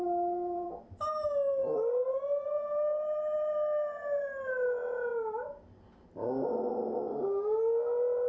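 Pembroke Welsh corgi howling in long drawn-out calls: the tail of one howl, then a long howl of about four seconds that swoops up at the start and falls away at the end, then after a short breath a third howl that starts rough and settles into a steady tone.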